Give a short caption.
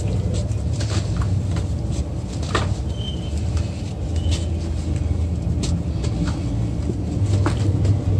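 Hands crumbling and squeezing lumps of dry red dirt in water in a plastic basin, with small crackles and wet squishes as it breaks down into a paste.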